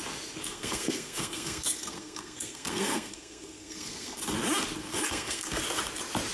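Zipper being pulled open around a soft fabric tool bag, with rustling and light knocks as the bag is handled.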